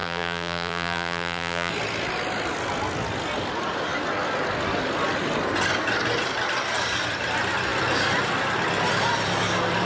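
Model T Ford's four-cylinder engine running steadily as the stripped racer drives around the dirt track, slowly getting louder as it comes closer.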